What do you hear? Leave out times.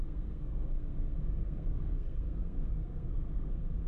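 Cabin running sound of a JR Hokkaido 721 series electric multiple unit under way: a steady low rumble of wheels on rail.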